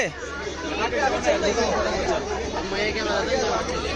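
Crowd chatter: many voices talking over one another, after a single loud man's word at the very start, with a steady low hum underneath.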